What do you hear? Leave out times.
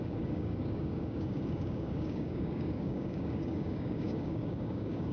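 Steady cabin noise of a jet airliner on approach, heard from a seat over the wing: a continuous low rumble of engines and airflow that does not change.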